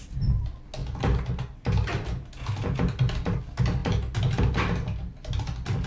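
Typing on a computer keyboard: a run of quick, irregular key clicks, several a second.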